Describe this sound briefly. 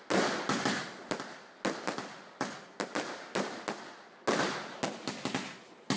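Fireworks display firing.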